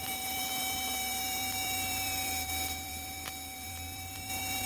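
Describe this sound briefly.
Steady electrical whine and fixed tones on an aircraft intercom feed, with one tone wavering up and down in pitch.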